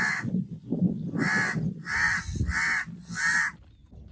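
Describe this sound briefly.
A bird calling repeatedly.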